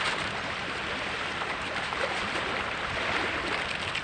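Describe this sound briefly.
Fishing groundbait being mixed by hand in a bucket.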